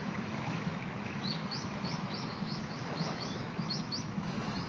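A small bird singing a rapid run of about a dozen short, high, rising chirps, roughly four a second, over a steady outdoor rush of wind or surf.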